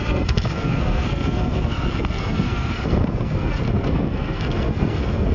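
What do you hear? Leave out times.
Wind rushing over the microphone of a camera on a road bike at race speed: a steady, loud, low rumble with a few faint ticks.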